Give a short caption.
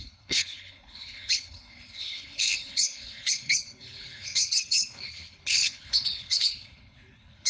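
Peach-faced lovebirds chattering: rapid, high-pitched chirps and squeaks in short bursts, one after another.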